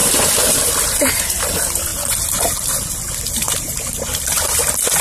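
Water sloshing and trickling around several dogs wading in shallows, with small irregular splashes and a few short dog whines.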